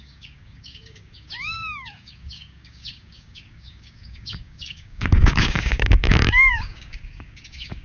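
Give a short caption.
Newborn kittens mewing.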